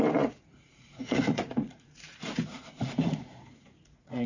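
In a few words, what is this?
speech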